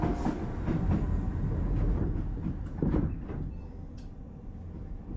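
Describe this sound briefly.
Railway noise around a commuter train at a station.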